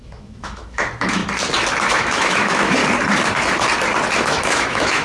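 Audience applauding: a few claps about half a second in, quickly filling into a steady round of clapping.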